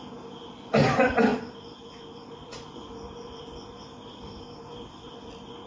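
A person coughs three times in quick succession, a little over half a second in. A faint, steady high-pitched background tone runs underneath.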